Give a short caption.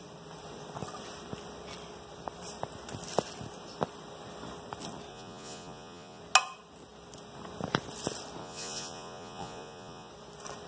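A metal spoon spreading cooked rice in a glass baking dish: soft scraping, with now and then a sharp click of the spoon against the glass. A faint steady hum runs underneath.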